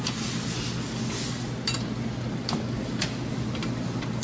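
Sharp metallic clicks and clinks from a coin-operated toy vending machine's coin mechanism, about five over the few seconds, two of them ringing briefly. A steady low hum sits underneath.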